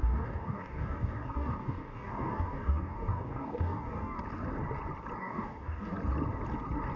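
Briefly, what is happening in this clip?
Muffled underwater rushing and gurgling of water moving over a submerged action camera.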